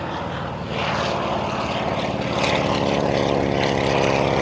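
Boeing Stearman biplane's radial engine and propeller running as it flies a close pass, getting louder about a second in.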